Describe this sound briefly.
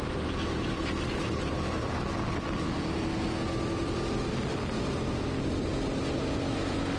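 Go-kart engine running hard, heard from onboard the kart, its note rising and falling as it accelerates along the straights and slows for the corners.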